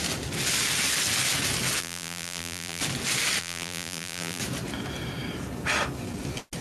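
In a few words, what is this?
packaging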